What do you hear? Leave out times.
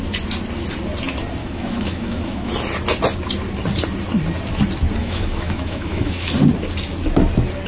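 Close-miked eating by hand: chewing and lip-smacking.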